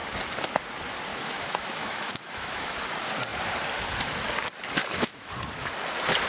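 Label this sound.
stream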